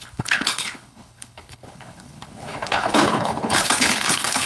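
Cardboard box and plastic packaging of a Play-Doh playset being handled: a few sharp clicks about half a second in, then from about three seconds in a louder stretch of rustling, crinkling and clattering as the box is lifted and tipped.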